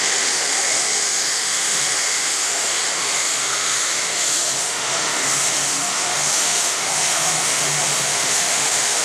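Modified turbocharged diesel engine of a John Deere super stock pulling tractor running at full throttle under load as it drags the weight sled, with a steady low engine note and a loud turbo hiss over it. Near the end the pitch sags and the sound falls off as the pull ends.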